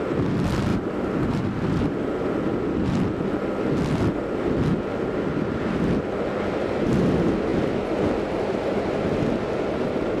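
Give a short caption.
Airflow rushing and buffeting over the onboard camera microphone of an RC flying wing in fast, low flight.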